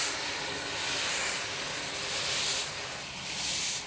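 Steam hissing loudly from the open cylinder drain cocks of a 1960 Andrew Barclay narrow-gauge steam locomotive. The hiss starts abruptly and swells every second or so.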